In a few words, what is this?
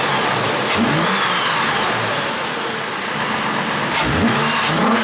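car engine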